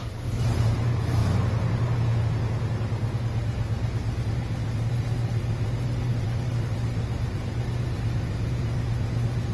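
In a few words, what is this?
car engine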